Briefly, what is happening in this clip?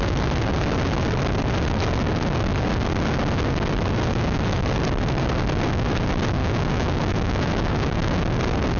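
Motorcycle riding steadily at highway speed: loud, constant wind rushing over the microphone, with the engine droning underneath.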